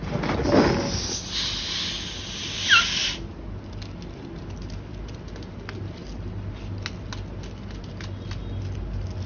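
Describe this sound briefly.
Hands working slime and its plastic and rubber containers.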